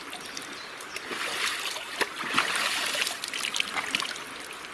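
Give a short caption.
Water trickling and splashing, swelling and easing, with small clicks and knocks scattered through it.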